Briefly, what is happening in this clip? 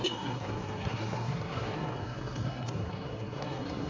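Motorcycle engine running while riding in city traffic.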